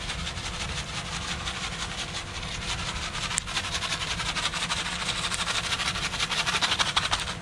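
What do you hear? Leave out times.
Snow shovel scraping over a concrete walkway.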